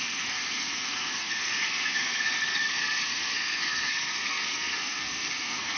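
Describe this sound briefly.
Large vertical band sawmill running, its blade cutting through a log and planks fed by hand: a steady hiss with a high whine that does not let up.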